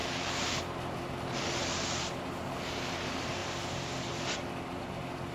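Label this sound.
electric motor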